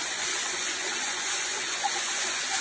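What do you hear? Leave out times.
Small mountain waterfall splashing steadily onto rocks and a shallow pool, an even, unbroken hiss of falling water.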